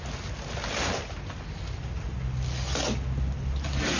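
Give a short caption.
Thin plastic courier bag rustling, crinkling and tearing in irregular bursts as it is pulled off a cardboard box.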